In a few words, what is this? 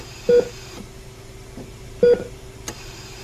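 patient monitor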